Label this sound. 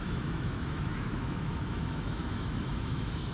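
fishing reel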